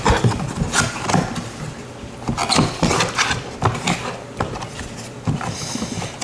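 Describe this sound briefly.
Cardboard product box being opened by hand: a run of irregular crinkles, scrapes and light taps as the flaps are pulled open and the box shifts on the tabletop.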